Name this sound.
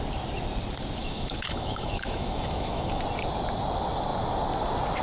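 frying pan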